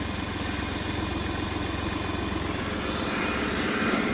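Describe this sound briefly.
2008 Mercedes-Benz MBE 926 inline-six diesel engine idling steadily, with an even low pulsing beat.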